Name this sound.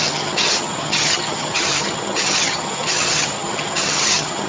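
airbrush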